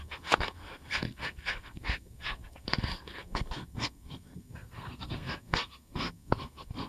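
Ear pick scraping and scratching just inside the ear canal of a binaural microphone, heard up close as soft, quick, irregular strokes, several a second.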